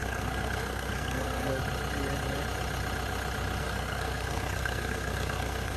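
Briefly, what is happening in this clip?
Turbocharged Deutz four-cylinder diesel of a TYM 654 tractor idling steadily.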